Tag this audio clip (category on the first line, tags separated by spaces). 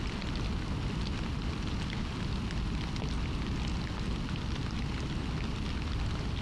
Soundscapes > Nature
alice-holt-forest Dendrophone modified-soundscape